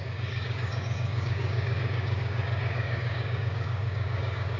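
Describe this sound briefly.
Diesel-electric freight locomotives of an empty distributed-power train working at full power up a steep grade: a steady, deep engine drone that swells and eases slightly as the train passes.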